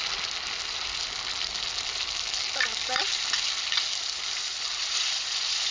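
Minced garlic and tomato sauce sizzling in hot oil in a steel wok, a steady high hiss. Near the end a metal ladle scrapes and stirs the sauce.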